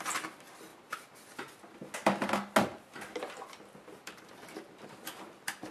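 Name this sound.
electric screwdriver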